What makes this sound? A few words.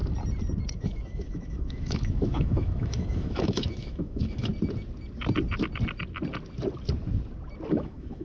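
kayak hull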